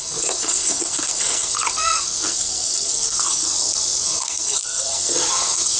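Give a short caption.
Thick freezer frost being scraped and broken loose with a hand tool: repeated crunching and scratching with occasional squeaky scrapes, over a steady hiss.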